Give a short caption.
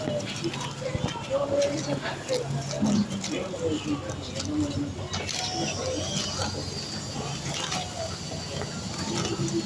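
Rustling of pepper-plant leaves and wire fencing with a few sharp clicks as a ripe red bell pepper is picked by hand.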